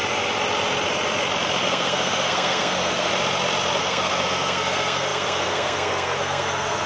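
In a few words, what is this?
tractor engine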